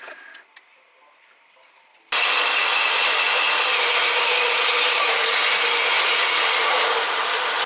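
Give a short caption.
A few sharp clicks and taps of hand tools on a metal plate.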